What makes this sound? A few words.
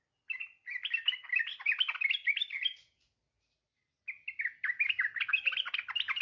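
bulbul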